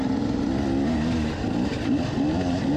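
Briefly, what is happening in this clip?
Enduro dirt bike engines heard on board, revving up and down as the bikes ride a trail.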